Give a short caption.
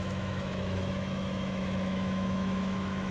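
John Deere 9620T tracked tractor's 500-horsepower diesel engine running steadily with a constant low drone while working a field.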